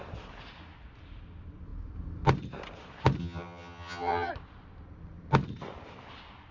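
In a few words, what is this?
rifle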